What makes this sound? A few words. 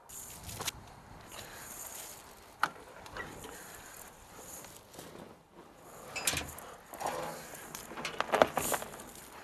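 truck seat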